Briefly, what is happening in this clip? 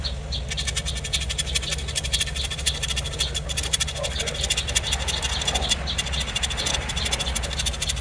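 Marker pen tip scratching along a javelin shaft in quick short strokes, coming in clusters with brief pauses, over a steady low hum.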